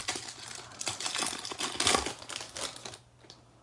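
A foil trading-card pack crinkling and tearing as it is ripped open by hand, with a dense crackle that stops about three seconds in.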